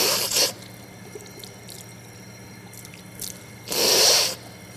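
A man rinsing his nose with water at a sink during ablution: two short, forceful snorts through the nose about four seconds apart, with tap water running and dripping into the basin between them.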